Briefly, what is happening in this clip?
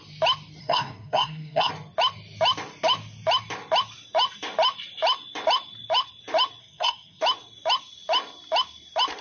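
White-breasted waterhen (ruak-ruak) calling.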